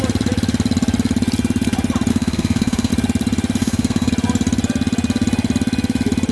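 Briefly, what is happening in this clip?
Small off-road vehicle engine idling steadily.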